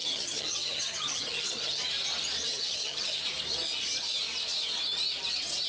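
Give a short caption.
Dense chorus of many caged songbirds singing at once, a steady mass of fast chirps and trills, among them a long-tailed shrike (cendet). A low steady hum runs underneath.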